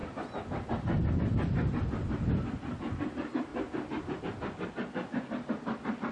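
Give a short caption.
Steam locomotive working a train, its exhaust beats coming in a quick, even rhythm.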